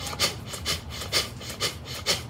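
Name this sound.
breathing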